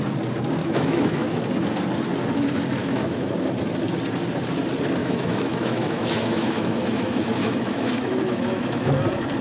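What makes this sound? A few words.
garden hose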